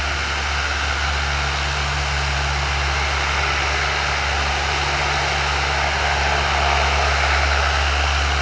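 C-130H Hercules' four Allison T56 turboprop engines running on the ground: a steady low drone with a deep propeller hum, swelling slightly about seven and a half seconds in.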